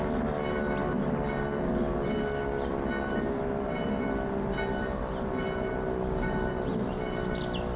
Bonaforth, Deutschland - BonaforthSamstagMittag
Bonaforth, village, Saturday, 12am, siren's wailing, church bell, Rode NT4, Fostex FR2
Hann. Münden, Germany